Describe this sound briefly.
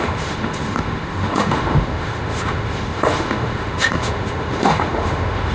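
Tennis rally.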